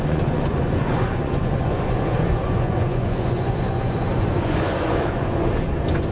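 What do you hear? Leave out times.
A car driving at highway speed: continuous tyre and road noise with a steady low engine hum.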